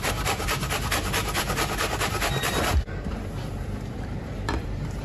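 An onion being grated on a metal box grater in quick, even strokes, about six a second, which stop abruptly about two and a half seconds in. Then quieter stirring with a spoon in a bowl of batter, with one light knock.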